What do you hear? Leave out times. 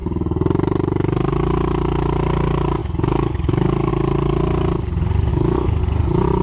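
Pit bike engine running as it is ridden along a trail, its note rising and falling with the throttle.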